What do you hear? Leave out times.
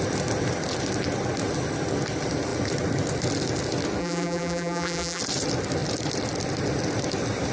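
Melted tree sap being scraped and dripped from a small metal pot onto a leaking seam in a canoe hull, to seal the leak.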